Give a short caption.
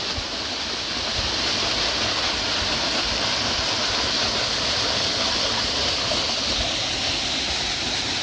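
Small waterfall cascading over a rock face.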